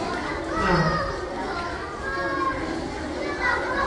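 A crowd of schoolchildren chattering, many young voices overlapping at once with no single speaker standing out.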